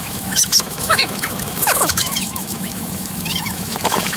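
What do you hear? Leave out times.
Water from a hose running into a steel basin, with short animal calls rising and falling in pitch scattered over it.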